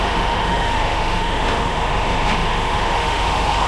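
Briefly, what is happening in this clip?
Cat 568 shovel logger's diesel engine running steadily.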